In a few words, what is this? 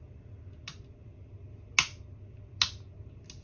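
switch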